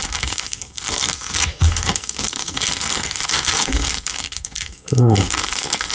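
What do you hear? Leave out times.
Foil-lined baseball card pack wrappers crinkling and rustling continuously as they are handled and the opened packs are shuffled in the hand.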